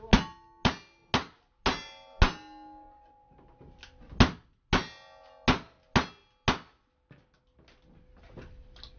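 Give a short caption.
A timed cowboy action shooting stage.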